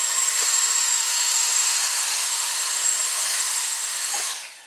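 Handheld vacuum cleaner running with a crevice nozzle, sucking teak dust and old sealant debris out of deck seams: a steady rushing noise with a high whine. It is switched off about four and a half seconds in, the whine falling as the motor spins down.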